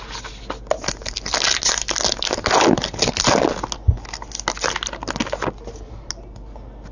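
A foil trading-card pack wrapper being torn open and crinkled by hand: a quick run of crackling rips and rustles that dies away about five and a half seconds in.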